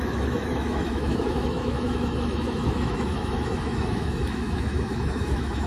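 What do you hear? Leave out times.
Heavy diesel engines of earthmoving machines (excavators and a crawler bulldozer) running steadily with a deep hum.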